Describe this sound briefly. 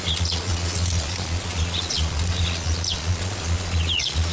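Small birds chirping and calling in many short, quick notes over a steady low rumble.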